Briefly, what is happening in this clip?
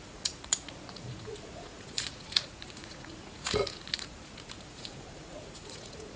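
Scattered sticky clicks and crackles from tiny beads in clear glue being squeezed out of a plastic piping bag and pressed onto a glass plate.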